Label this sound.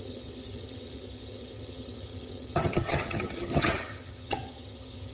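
metal parts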